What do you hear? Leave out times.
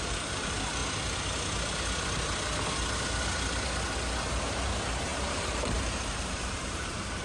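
Car engine idling, a steady low rumble.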